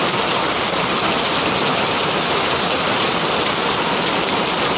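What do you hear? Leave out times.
Heavy rain falling steadily: a dense, even hiss of many drops hitting surfaces.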